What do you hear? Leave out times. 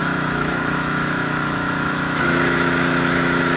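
High-pressure washer running, its motor and pump humming steadily under the hiss of the water jet blasting the bluestone base and paving.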